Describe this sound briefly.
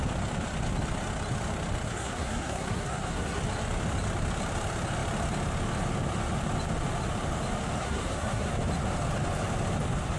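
Combine harvester running steadily as it cuts and threshes rice, its engine a continuous mechanical drone.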